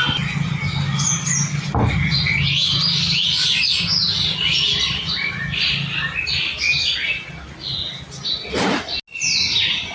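Several birds chirping and twittering, many short calls overlapping, with a sharp click about one and a half seconds in and a low steady hum under the first part.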